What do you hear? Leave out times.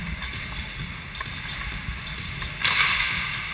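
Hockey skates scraping on rink ice in a few short hissing strokes, over the low rumble of wind and rubbing on a helmet-mounted camera's microphone.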